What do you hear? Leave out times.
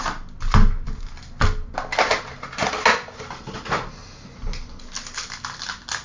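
Upper Deck Allure hockey card box being opened by hand: cardboard and wrapper tearing and rustling, with several sharp knocks as the box is handled. Later a card pack's wrapper crinkles and tears as it is opened.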